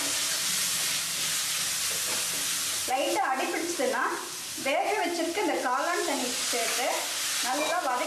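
Chopped tomatoes and masala sizzling in hot oil in a kadai while a wooden spatula stirs them. From about two and a half seconds in, a wavering voice-like tone comes and goes over the sizzle.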